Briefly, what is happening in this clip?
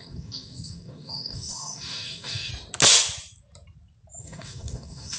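Small birds chirping in the canopy.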